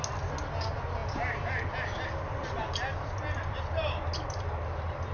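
Indistinct murmur of spectators' voices, too faint to make out, over a steady low rumble, with scattered faint clicks.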